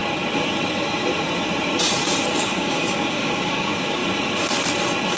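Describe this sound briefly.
Water sizzling on a very hot cast-iron griddle: short crackling bursts over a faint steady hiss.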